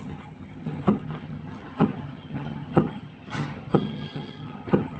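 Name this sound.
mortar and pestle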